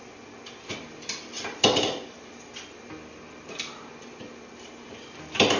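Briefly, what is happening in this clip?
Dishes and kitchenware clinking and clattering as they are handled on a kitchen counter: a string of light knocks.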